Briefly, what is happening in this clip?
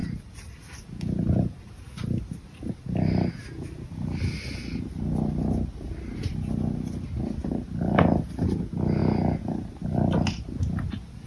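A tabby kitten purring while it is petted, a low rumble that swells and fades with each breath.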